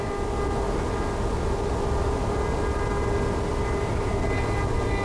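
Electric motor and propeller of a radio-controlled flying wing, an NTM 35-42A 1250Kv brushless outrunner, whining steadily in flight as several level tones over a low rushing noise, a little louder near the end.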